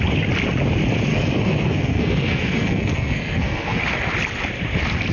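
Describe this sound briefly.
Water sloshing and splashing around a camera dipped at the surface of shallow water while someone wades, with wind buffeting the microphone: a loud, steady, rough rumbling wash with small splashes through it.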